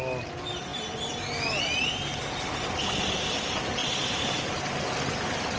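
Small boat's motor running steadily with water rushing along the hull, while birds call over it with rising whistles, two of them about one and a half seconds in, and a high two-part note just past the middle.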